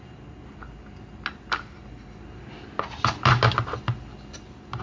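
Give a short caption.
Plastic toy food being handled on a plastic toy cutting board: a few light clicks and taps.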